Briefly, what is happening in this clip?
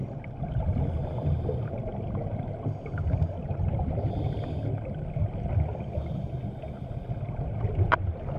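Underwater sound through a camera housing: a steady muffled rumble.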